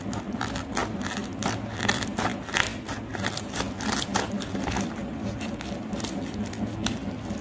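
Plastic packaging bag being cut open with scissors and crinkled in the hands: a quick, irregular run of crackles and snips that thins out over the last few seconds.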